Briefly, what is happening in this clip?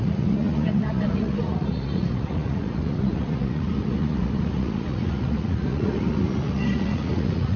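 Steady low rumble of road traffic and idling vehicle engines, with faint voices of passers-by in the background.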